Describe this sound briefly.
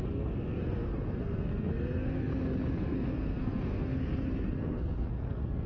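Yamaha snowmobile engine running under way over a steady rushing noise.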